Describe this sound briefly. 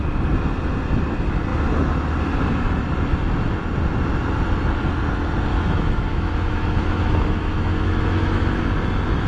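Motorcycle engine running steadily while riding at road speed, mixed with heavy wind noise on the bike-mounted microphone.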